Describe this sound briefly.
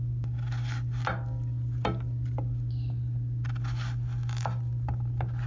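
Knife cutting through zucchini on a wooden cutting board.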